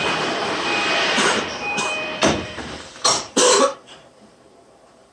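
Passenger doors of a Tokyu 3020 series commuter train shutting at a station stop. Busy platform noise with a steady high tone comes first, then several heavy thumps between about two and three and a half seconds in as the doors close, after which the sound drops to a quiet cabin hum.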